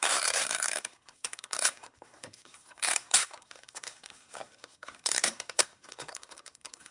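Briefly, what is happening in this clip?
Paper lid of an Acecook instant yakisoba cup being peeled open, with crinkling and rustling as the lid and foil seasoning sachets are handled.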